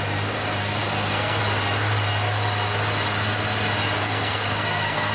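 Steady low machine hum with a few faint steady higher tones, unchanging throughout.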